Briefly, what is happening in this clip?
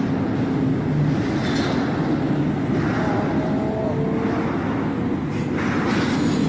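Double-stack intermodal freight train rolling past: a steady heavy rumble of wheels on rail, with irregular clacks from the cars going by.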